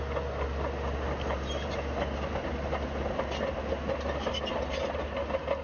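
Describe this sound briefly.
Shantui crawler bulldozer's heavy diesel engine running steadily with a rapid knocking clatter.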